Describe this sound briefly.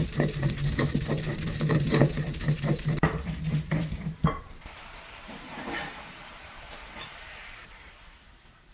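Wooden pestle grinding chopped shiso leaves in a ridged ceramic suribachi mortar.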